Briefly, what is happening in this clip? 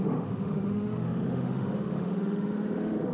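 C8 Corvette's 6.2-litre LT2 V8 with long-tube headers, high-flow cats and cat-back exhaust running on a chassis dyno.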